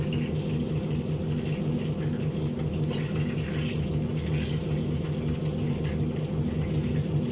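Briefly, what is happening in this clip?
Chicken frying in oil in a pan on a gas stove, sizzling over a steady hum from the kitchen range hood's exhaust fan, with a few light clicks of a utensil against the pan.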